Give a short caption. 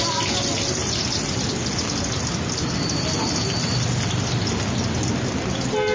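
Chopped garlic dropped into hot mustard oil in a wok, a sudden loud sizzle that dies down slowly to a steady crackling fry.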